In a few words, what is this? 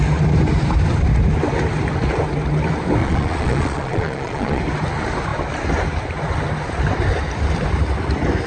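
wind and waves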